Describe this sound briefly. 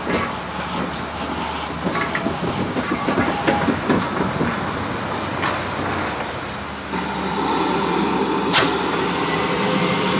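GWR 4575-class Small Prairie 2-6-2 tank steam locomotive moving slowly.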